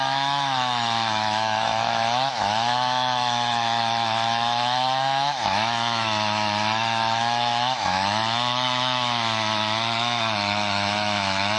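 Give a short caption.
Stihl MS 381 two-stroke chainsaw running at high revs while cutting into the base of a tree trunk.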